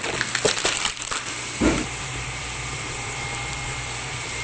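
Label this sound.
plastic packaging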